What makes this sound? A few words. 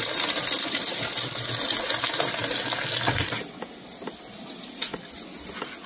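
frying oil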